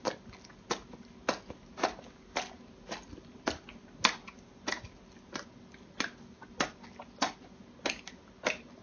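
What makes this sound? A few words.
dog chewing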